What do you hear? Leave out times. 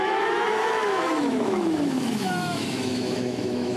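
A 2016 Kawasaki Ninja 636's inline-four engine revving, its pitch climbing as the bike approaches.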